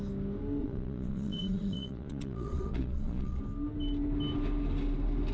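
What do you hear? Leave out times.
CAT loader's diesel engine running, its speed shifting up and down several times as the machine works.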